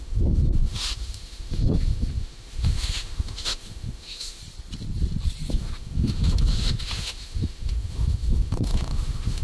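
Wind buffeting the microphone in irregular gusts of low rumble, with a faint steady high-pitched tone behind it.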